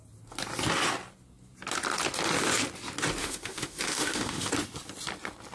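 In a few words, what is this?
food bag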